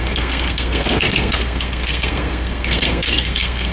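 Typing on a computer keyboard: irregular key clicks in quick clusters with short pauses between, over a faint steady low hum.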